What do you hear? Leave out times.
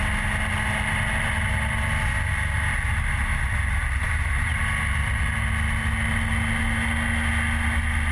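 Triumph Trophy touring motorcycle riding at road speed: a steady engine drone with wind rushing over the camera microphone. The engine note climbs slowly and drops back a few times as the rider accelerates and eases off.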